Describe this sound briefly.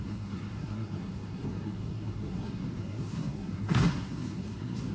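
Steady low background hum with a few short sharp knocks and clatters.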